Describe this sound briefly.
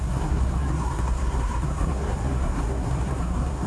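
T-6 Texan's Pratt & Whitney R-1340 nine-cylinder radial engine and propeller running steadily in flight, heard from inside the cockpit.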